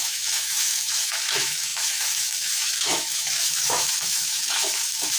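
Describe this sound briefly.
Grated coconut with dried red chillies and curry leaves sizzling as it roasts in a pan, with a spatula stirring and scraping through it in short, irregular strokes over a steady hiss.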